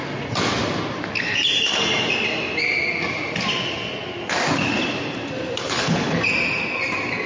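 Badminton rally: sharp racket strikes on the shuttlecock, roughly one every second, with short high-pitched shoe squeaks on the court floor between them, echoing in a sports hall.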